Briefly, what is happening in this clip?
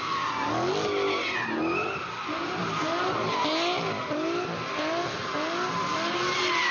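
A car doing donuts.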